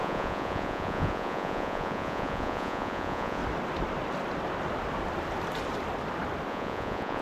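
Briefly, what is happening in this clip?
Steady rush of a fast-flowing, choppy river current.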